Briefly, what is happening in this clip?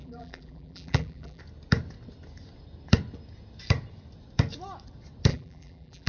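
Basketball dribbled on a concrete driveway.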